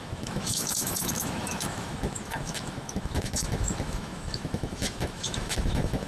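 Wet magic eraser (melamine foam) scrubbed hard against the plastic hull of an Eddyline Skylark kayak to rub out rack scuff marks: a rapid, irregular run of scratchy rubbing strokes and small clicks.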